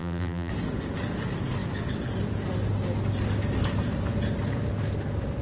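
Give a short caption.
Metal shopping cart rolling and rattling steadily over a smooth concrete floor, over a constant low hum.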